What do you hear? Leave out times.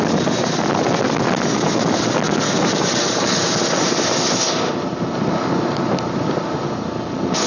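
Passenger boat's engine running steadily under way, with the rush of its churning wake and wind buffeting the microphone.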